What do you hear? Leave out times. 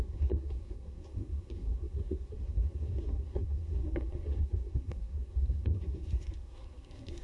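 Plastic reverse-osmosis filter cartridges being twisted and handled under a sink.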